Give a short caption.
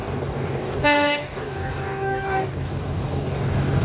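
A Class 37 diesel locomotive's English Electric V12 engine drawing steadily closer and growing louder.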